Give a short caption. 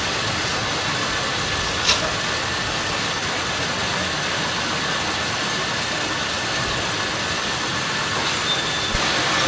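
Steady outdoor background noise with indistinct voices and a thin steady whine.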